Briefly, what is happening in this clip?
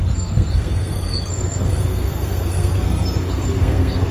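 MBTA commuter rail coaches passing close by.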